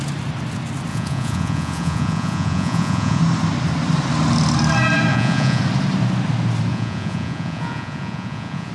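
City street traffic: a motor vehicle's engine swells as it passes close by, peaking about halfway through and fading. There is a short car-horn toot near the middle and a fainter one near the end.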